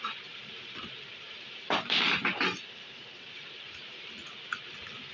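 Hand work on a plastic electrical switchboard: a screwdriver and wire being handled give scattered light clicks and one short clatter of hard knocks about one and a half seconds in, over a steady background hiss.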